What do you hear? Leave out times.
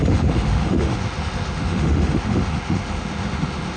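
Tractor engine running.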